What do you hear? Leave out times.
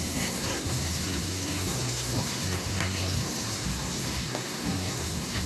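Minced garlic sizzling steadily as it fries in hot fat in a nonstick pan, stirred with a spatula, with a scattering of sharp clicks as the spatula knocks against the pan.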